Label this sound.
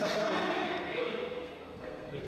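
voices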